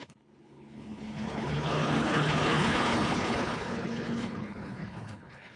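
A car passing by: its engine and tyre noise swells over about two seconds, is loudest about two and a half seconds in, then fades away.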